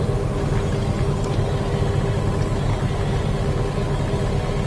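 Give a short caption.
An engine idling steadily: a low rumble with a faint steady hum over it.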